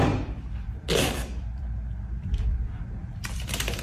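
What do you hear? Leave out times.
A melon pressed by hand and split open on a table: several short cracking and handling noises.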